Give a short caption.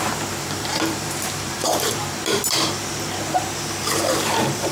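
Metal slotted spoon scraping and clinking irregularly against an aluminium cooking pot as chicken, onions and tomatoes are stirred in masala, with a frying sizzle and a steady low hum underneath.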